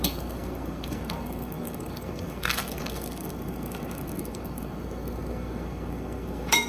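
Drained ramen noodles dripping and the light clicks of wooden chopsticks against a mesh strainer and ceramic bowl, as the noodles are laid into cold soup. There are two clicks near the start, a brief soft splash about two and a half seconds in, and two more clicks near the end, over a low steady hum.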